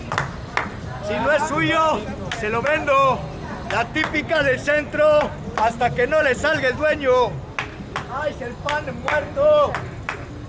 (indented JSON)
{
  "title": "x 56 y, C., Centro, Mérida, Yuc., Mexique - Merida - Pan de Muerto",
  "date": "2021-10-30 11:30:00",
  "description": "Merida - Mexique\nPour la \"fête des morts\" (Toussaint - 31 octobre)\nvente du \"pain de mort\" (brioche)",
  "latitude": "20.96",
  "longitude": "-89.62",
  "altitude": "13",
  "timezone": "America/Merida"
}